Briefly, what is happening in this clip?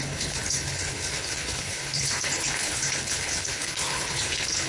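Gram-flour-battered onion rings deep-frying in hot oil in a kadhai: a steady fizzing sizzle full of small crackles.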